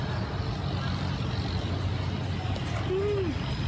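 Steady low rumble of city traffic and street noise, with a short rising-then-falling vocal sound about three seconds in.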